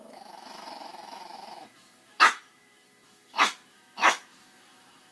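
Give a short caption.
Yorkshire terrier 'talking': three drawn-out, growling vocalizations that waver up and down in pitch.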